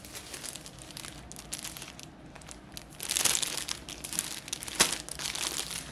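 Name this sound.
sandwich wrapper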